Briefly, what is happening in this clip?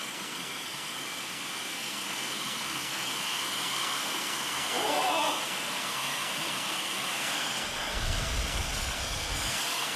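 Dyson Supersonic hair dryer converted into a small gas-fired jet engine, running with its fuel turned up: a steady rushing hiss with a high whine.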